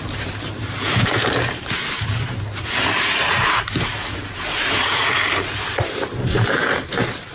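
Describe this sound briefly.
Soapy kitchen sponges squeezed and wrung by hand in a bucket of sudsy water.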